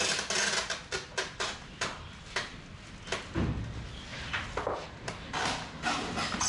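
A run of irregular sharp knocks and clatters, with a heavier dull thud about three and a half seconds in.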